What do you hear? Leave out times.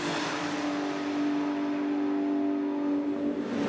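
Porsche 935 K3 Group 5 race car's twin-turbocharged 3.2-litre flat-six accelerating hard.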